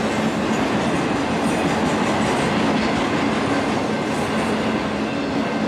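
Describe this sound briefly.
Autorack freight cars rolling steadily past close by: a continuous, even rumble of steel wheels running on the rails.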